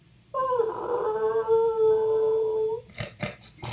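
A person's voiced imitation of a creature's long mournful wail, held steady and then sinking slightly in pitch. It is followed near the end by a quick run of short sniffs, the mother T-rex smelling her nest.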